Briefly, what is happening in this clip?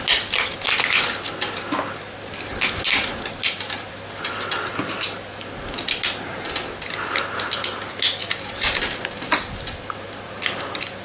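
Scattered light clicks and taps of a small plastic battery box for LED wire lights being handled and opened to take batteries.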